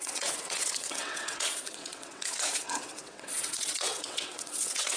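Plastic shrink-wrap being torn and peeled off a small cardboard box, crinkling and crackling irregularly, with a short lull about three seconds in.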